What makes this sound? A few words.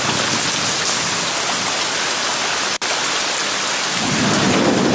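thunderstorm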